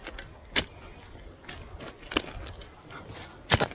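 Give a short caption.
Folding entrenching tool's steel blade chopping down into hard earth to dig a hole.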